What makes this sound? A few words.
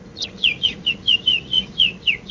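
whistling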